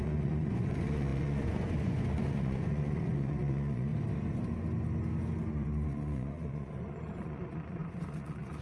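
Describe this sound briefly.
Irisbus Citelis city bus heard from inside the passenger cabin: a steady engine and drivetrain hum.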